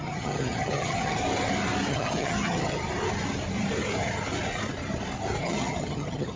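Steady engine and road noise of a moving bus on a wet road, heard from inside the passenger cabin.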